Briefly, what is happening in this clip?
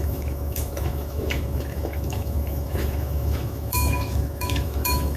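A metal spoon and chopsticks clinking against a noodle bowl: a few soft clicks.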